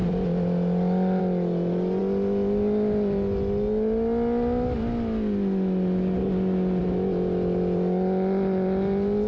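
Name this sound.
motorcycle engine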